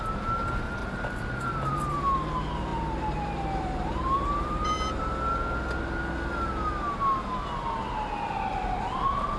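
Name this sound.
siren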